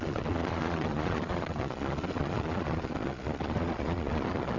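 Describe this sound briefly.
Onboard sound of a Honda Varadero 125 V-twin motorcycle on the move: a steady rush of wind on the microphone mixed with the running engine.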